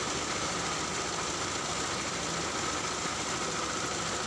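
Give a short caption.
Diskmill 45 grinding mill with steel-toothed disks running under load as material is fed through its hopper: a loud, steady mechanical noise with a steady whine.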